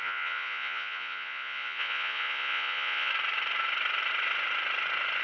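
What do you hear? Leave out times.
Kart engine running under racing load, picked up by a camera mounted on the kart.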